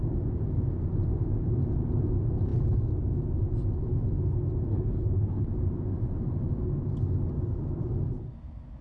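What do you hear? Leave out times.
Steady low rumble of road and engine noise inside a car driving on a highway.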